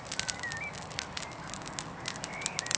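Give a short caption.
A small fire of twigs and brush crackling as it burns down to embers.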